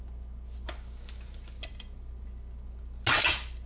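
Front cover of a Datsun 240z stock four-speed transmission being pried off with a screwdriver: a few light metallic clicks, then one sudden loud metal clatter a little after three seconds in as the stuck, gasketed cover breaks loose.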